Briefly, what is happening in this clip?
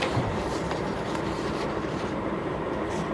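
Steady room noise like a running fan.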